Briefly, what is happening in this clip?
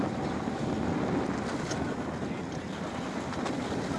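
Wind buffeting the microphone over choppy sea water, with a small boat's outboard motor running.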